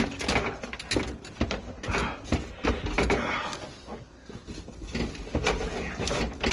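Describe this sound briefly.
Irregular knocking, clicking and scraping as a sewer inspection camera and its push cable are fed down a drain line and bump along inside the pipe.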